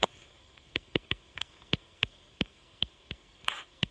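A stylus writing on a tablet screen: a quick, irregular string of sharp tip clicks as words are handwritten, with a short scratchy stroke near the end.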